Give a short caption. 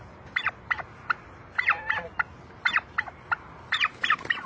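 Turkeys calling: a string of short, sharp clucking calls.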